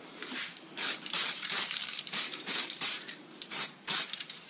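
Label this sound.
spray paint can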